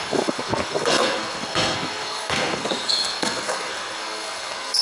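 Basketball bouncing on a wooden gym floor in a string of irregular thuds, with a few brief high sneaker squeaks.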